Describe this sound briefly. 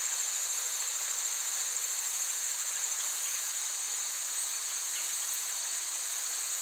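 Steady chorus of insects, a continuous high-pitched trilling drone that does not change.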